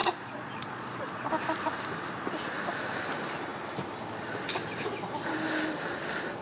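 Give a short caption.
Hens clucking softly and scratching through a compost pile while a manure fork tosses compost.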